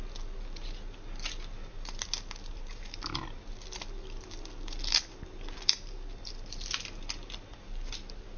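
Shell of a large cooked red prawn cracking and crackling as it is peeled apart by hand close to a clip-on microphone: a quick, irregular series of sharp cracks and clicks.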